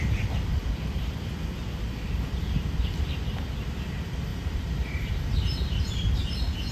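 Small birds chirping in short high notes over a steady low rumble, with a quick run of chirps about six seconds in.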